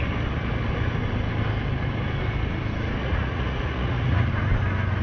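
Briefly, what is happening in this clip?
2019 Suzuki King Quad 750's single-cylinder four-stroke engine running steadily under way on a dirt trail.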